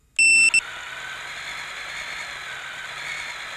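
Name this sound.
drone motors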